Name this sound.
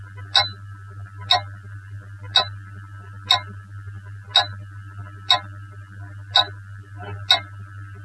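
clock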